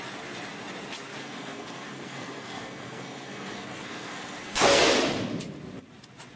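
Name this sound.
rifle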